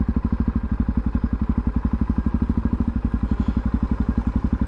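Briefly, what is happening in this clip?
Supermoto motorcycle engine running at low revs as the bike rolls slowly, heard close from the rider's position.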